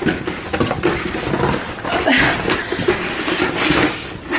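Cardboard shipping box being worked open by hand: its stiff lid and flaps scrape, rustle and click as they are pried loose, with one louder rasp a little past halfway.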